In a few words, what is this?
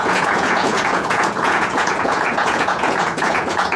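applause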